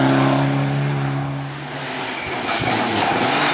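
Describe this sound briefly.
Rally cars driving hard past at speed, several in turn. Their engines rev up and drop back through gear changes, with tyre squeal in the corners.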